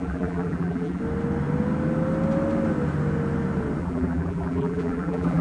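Steady road noise of a moving car: a low engine and tyre rumble with a faint whine that drifts slightly up and then down in pitch.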